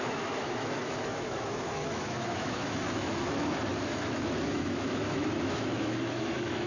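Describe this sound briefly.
A field of IMCA Modified dirt-track race cars with V8 engines: first running together in a low steady rumble at pace speed.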